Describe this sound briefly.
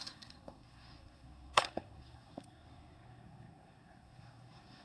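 Softball bat hitting pitched softballs: three sharp cracks, the first the loudest with a short ring after it.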